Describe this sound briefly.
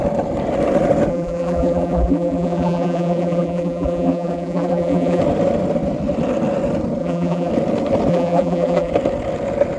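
Longboard's urethane wheels rolling over rough, cracked asphalt.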